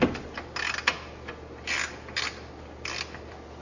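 Hands working at a car's factory horn and its bracket and wiring: a series of short plastic and metal clicks and scrapes, the loudest about a quarter second in.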